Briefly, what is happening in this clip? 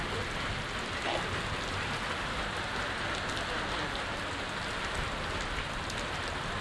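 Heavy rain pouring steadily onto a paved street, a dense even hiss of drops hitting wet ground.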